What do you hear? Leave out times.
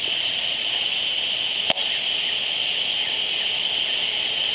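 Audio output of an HF35C RF analyzer held up to a smart electricity meter, turning the meter's radio transmissions into sound: a steady hiss with a strong high band.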